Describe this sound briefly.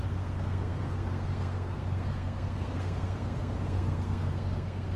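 A steady low drone under an even outdoor rumble, unchanging throughout, with a few faint short high chirps now and then.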